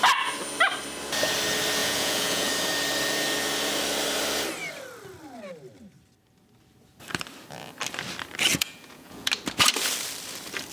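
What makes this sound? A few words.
vacuum cleaner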